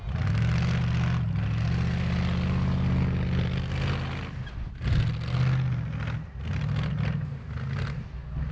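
Engine of a caged Jeep-style off-road trial vehicle revving hard under load as it climbs a rocky slope. The pitch rises steadily for a couple of seconds, drops off sharply about halfway through, then surges up again in several short bursts.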